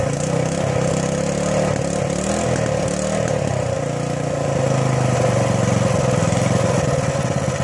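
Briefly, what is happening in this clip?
Baja 196cc single-cylinder small engine running through a custom-made exhaust pipe, its speed wavering a little.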